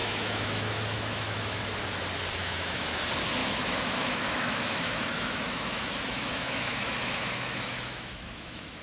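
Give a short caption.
Traffic on a rain-soaked road: tyres hissing through surface water, with engine hum swelling as vehicles pass.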